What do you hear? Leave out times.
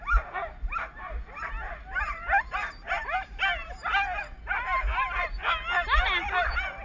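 A team of Siberian huskies yelping and barking together in a dense, continuous clamour. This is the excited din of sled dogs at hookup, eager to run.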